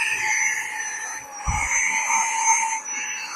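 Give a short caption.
Cordless handheld vacuum cleaner running on its lower power setting with a crevice nozzle on carpet. A steady high motor whine sits over a rushing suction sound that swells and fades, with a couple of short low thumps.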